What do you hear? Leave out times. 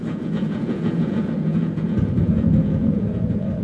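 Sound-installation audio built from recordings of a windmill at work.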